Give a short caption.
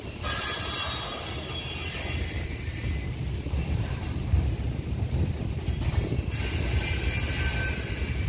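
Freight cars rolling past over a steel girder bridge: a steady low rumble, with several bursts of high-pitched wheel squeal coming and going.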